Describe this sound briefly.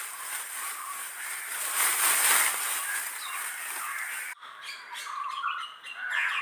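Birds calling.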